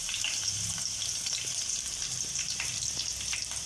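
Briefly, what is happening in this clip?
A tempering of mustard seeds, dry red chilli and green chillies sizzling in hot sesame oil in a pan: a steady hiss with scattered small crackles. A wooden spatula stirs through it.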